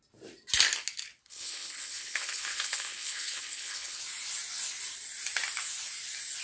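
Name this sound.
spray can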